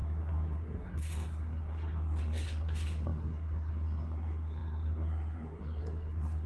London, UK, Vauxhall Park - Binaural Recording, Vauxhall Park.
Recorded at 17:30, Binaural Recording into a Zoom H4n, a sunny-ish day, the beginning of spring. Unedited as i wanted to capture the sound as is without extra processing/editing. I walk through the park everyday to work and think there is a good collage of sounds within and around the park.
9 March 2017, 17:30